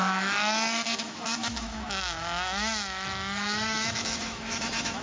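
Off-road race vehicle engine revving hard, its pitch wavering and gliding up and down, with a deeper rumble joining about two seconds in.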